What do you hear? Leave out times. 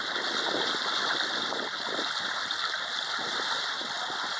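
Water rushing and gurgling past the hull and outrigger float of a small sailing proa under way.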